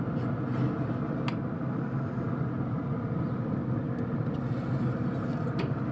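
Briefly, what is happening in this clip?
A steady machine hum with a low, even pitch, with a few sharp metal clinks and scrapes as the pizzas are set onto the pellet grill.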